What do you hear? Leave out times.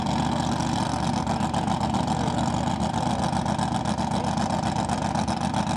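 Jet sprint boat's injected V8 engine idling loud and steady on its trailer, with an unbroken, even tone that does not rise or fall.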